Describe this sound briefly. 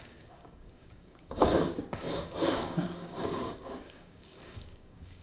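Plastic spoons and forks scraping and scooping fried flat rice noodles on a metal tray.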